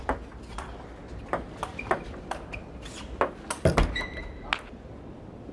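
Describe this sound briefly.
Table tennis ball clicking off rubber bats and the table in quick doubles rallies, in runs of rapid strokes broken by short pauses between points. A few short high squeaks of players' shoes on the court floor come between strokes.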